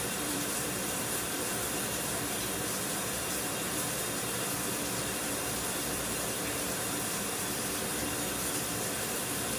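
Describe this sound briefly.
Shower running steadily, an even hiss of falling water with no change.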